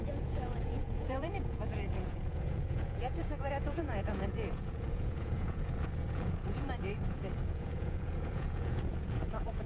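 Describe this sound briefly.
Lada Niva engine droning steadily, heard from inside the cabin as the car bounces over a rough, muddy dirt road, with clicks and knocks from the body.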